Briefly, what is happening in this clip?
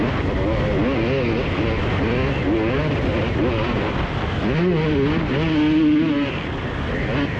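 2006 Honda CR250 two-stroke 250 cc motocross engine heard from on board, revving hard, its pitch rising and falling over and over as the bike is ridden through sand holes.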